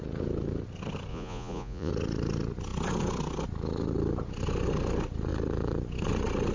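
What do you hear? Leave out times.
A domestic cat purring steadily.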